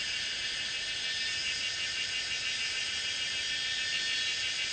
水牆, 桃米里 Puli Township - in the woods
in the woods, Cicada sounds, Far from the river sound
Zoom H2n MS+XY